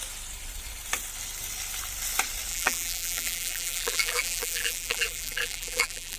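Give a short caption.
Spiced oil tempering sizzling in a steel pan on a portable gas stove as leftover cooked rice is spooned in and stirred.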